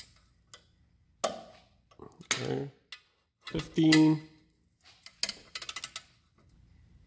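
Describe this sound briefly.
3/8-inch click-type torque wrench ratcheting on the ball joint's control-arm bolts as they are run down to 15 ft-lbs, in several short bursts of rapid metallic clicks with pauses between.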